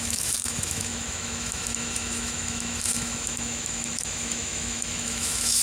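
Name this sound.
leaves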